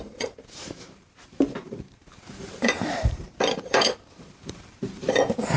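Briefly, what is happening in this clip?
Metal hand tools clinking and clanking as a wrench works the rear axle nut of a Harley-Davidson Shovelhead motorcycle.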